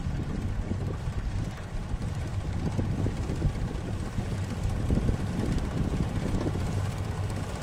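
Kubota rice combine harvester running steadily while it cuts standing rice: a continuous engine drone with a low hum and the clatter of the cutting and threshing gear.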